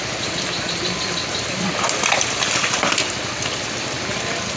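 A quick cluster of sharp clicks and light clattering, about a second long, starting about two seconds in, over a steady background hiss.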